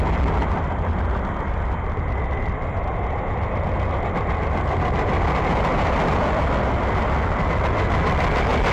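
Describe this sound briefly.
Freight train of covered hoppers, gondolas and boxcars rolling past close by: a loud, steady rumble of steel wheels on the rails.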